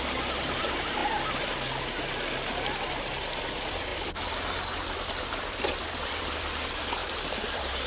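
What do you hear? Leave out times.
Creek water running over rock ledges.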